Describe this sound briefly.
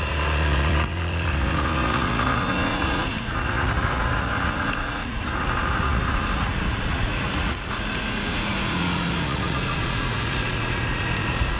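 Yamaha XTZ 250 Lander's single-cylinder four-stroke engine running hard on track, its pitch rising and falling over and over as the rider accelerates, shifts and rolls off for corners.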